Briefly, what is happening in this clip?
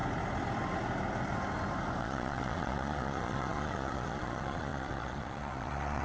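2005 Peterbilt 357 dump truck's diesel engine running steadily.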